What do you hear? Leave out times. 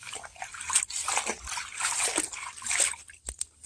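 A hand swishing and rubbing longan leaves in a metal basin of water, with irregular splashing and sloshing.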